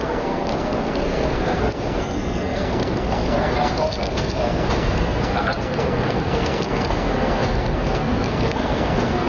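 Busy city street ambience: steady traffic noise with people's voices in the background.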